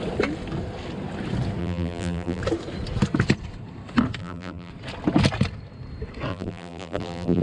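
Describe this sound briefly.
Wind buffeting the microphone aboard a fishing boat, with scattered knocks and clatter of gear on the deck.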